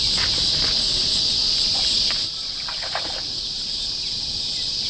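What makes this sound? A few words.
insects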